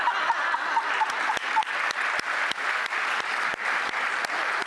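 Studio audience applauding: a steady, dense patter of many hands clapping.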